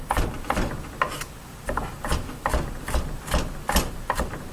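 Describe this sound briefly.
Kitchen knife chopping onion finely on a wooden cutting board.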